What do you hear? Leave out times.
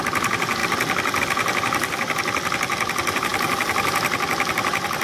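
Small DC motor and belt-driven pulley running steadily with a whine.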